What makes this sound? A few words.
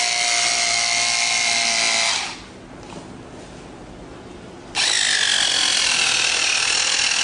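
fabric cutter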